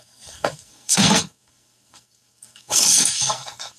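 Handling sounds as a small item is put away: a sharp knock about a second in, then a short scraping rustle near three seconds that dies away.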